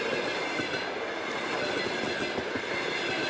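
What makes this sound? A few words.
passenger train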